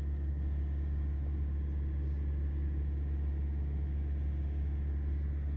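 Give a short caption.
A large engine idling steadily: a loud, even, deep hum with steady overtones, with a few faint clicks over it.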